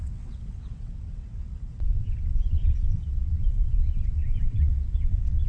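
Wind buffeting the microphone as an uneven low rumble, stronger from about two seconds in, with faint bird chirps over it.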